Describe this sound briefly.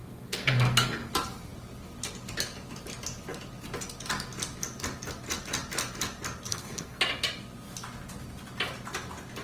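Light, irregular clicks and ticks of hands and tools working on a metal PC case as its full-size ATX power supply is loosened for removal.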